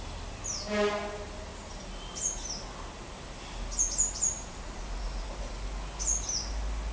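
Wild birds calling: one short, harsh, buzzy call about half a second in, the loudest sound, and repeated high, thin chirps, each a quick pair of falling notes, over a low steady background rumble.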